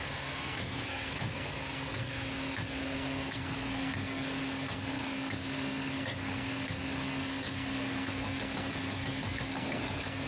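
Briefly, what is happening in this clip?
Vertical cylinder honing machine running, its hone stroking in a cylinder bore of a Toyota 22R engine block. A steady motor hum.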